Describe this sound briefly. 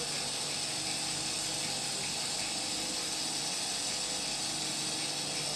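Steady hiss of a glassworking torch flame, with a constant mechanical hum beneath it, as a glass rod is heated in the flame to soften and bulge its tip.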